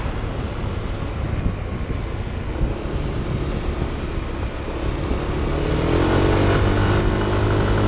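Motorcycle riding along with wind rushing over the microphone; about six seconds in, the engine note comes up and rises in pitch as it accelerates.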